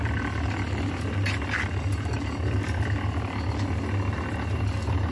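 Mobile concrete block-making machine running, its electric motor giving a steady low hum with machine noise above it.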